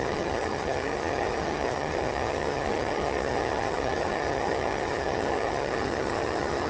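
Hair dryer running steadily, blowing air to dry Micro Sol decal-softening solution on a freshly applied decal.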